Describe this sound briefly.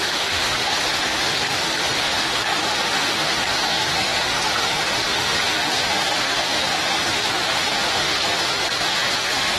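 Steady rain falling: an even hiss of fine patter that never lets up.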